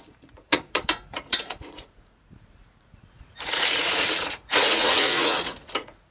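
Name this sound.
electric ratchet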